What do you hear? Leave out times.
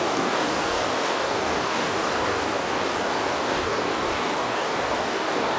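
A steady, even rushing hiss that does not change.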